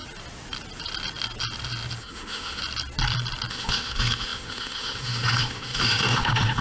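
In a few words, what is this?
seabed scraping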